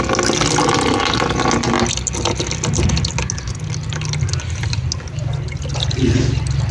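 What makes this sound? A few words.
pouring water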